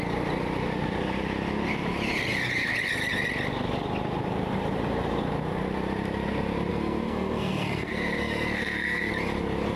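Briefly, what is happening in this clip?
Go-kart engine heard from on board, running hard with its pitch rising and falling as the kart works through the corners.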